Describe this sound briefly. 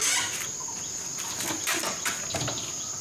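Insects chirring in a steady high-pitched drone, over scattered knocks, clatter and footsteps of someone handling things at a doorway.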